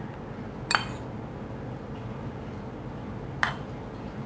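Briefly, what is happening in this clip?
A metal spoon clinking lightly against small fluted metal baking cups and a glass bowl as stuffing is spooned into the cups.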